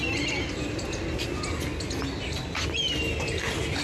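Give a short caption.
Birds calling in garden trees.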